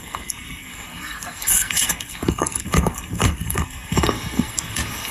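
Miniature schnauzer gnawing on a knotted chew bone. It makes irregular crunching and clicking bites that start about one and a half seconds in.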